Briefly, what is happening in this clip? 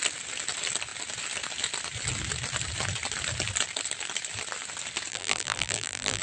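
Light drizzle pattering on the tent, heard from inside as a steady, dense run of small ticks, with a few low rumbles now and then.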